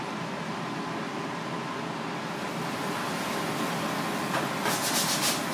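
Steady background hum and hiss of a busy shop or street, with a faint steady whine. About five seconds in comes a short burst of light clicks and clatter.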